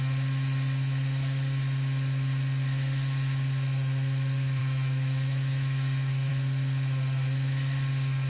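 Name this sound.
RC plane motor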